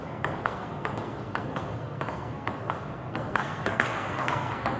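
Table tennis rally: the ball clicks alternately off the table and the paddles, about two to three hits a second, with a louder, sharper hit near the end.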